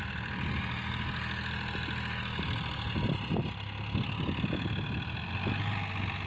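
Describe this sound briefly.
Farmtrac Champion tractor's diesel engine running steadily under load as it drags a rear blade through sandy soil.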